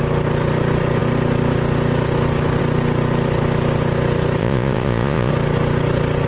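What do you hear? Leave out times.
An engine running steadily at a constant speed, with no change in pitch or level.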